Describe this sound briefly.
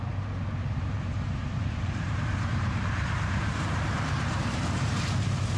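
CSX diesel freight locomotives rumbling past at close range.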